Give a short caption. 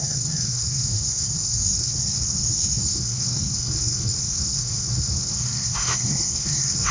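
Steady, shrill drone of an insect chorus, unbroken throughout.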